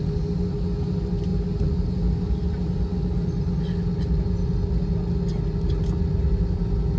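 Cabin noise of an Airbus A320-216 rolling on the ground after landing: a steady low rumble from the idling CFM56 engines and the airframe, with a steady hum over it.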